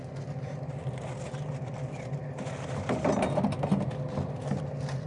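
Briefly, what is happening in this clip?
A steady low mechanical hum with several fixed tones.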